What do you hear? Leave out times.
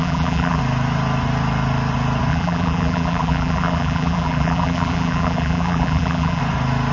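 A small engine running steadily at a constant speed.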